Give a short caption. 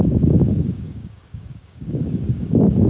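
Wind buffeting the microphone in gusts.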